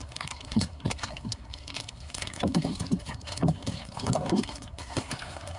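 Catch being tipped out of a trap net into a boat: wet slaps and knocks of fish and water landing on the hull, a few heavier thumps among a scatter of small clicks.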